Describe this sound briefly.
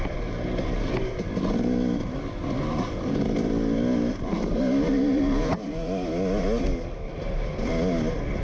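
KTM two-stroke dirt bike engine heard from on the bike, revving up and easing off over and over as the rider works the throttle along a twisting trail.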